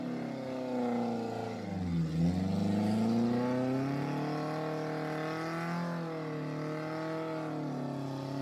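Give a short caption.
Suzuki Jimny off-road engine revving hard in a low gear as it pushes through deep mud, the revs rising and falling constantly.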